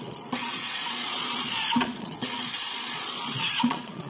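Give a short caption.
Automatic tabletop screw-driving machine running in cycles.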